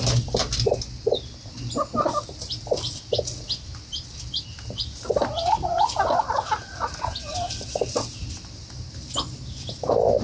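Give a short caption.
Mother hen clucking in short, repeated clucks while her day-old chick peeps in many short, high, falling chirps.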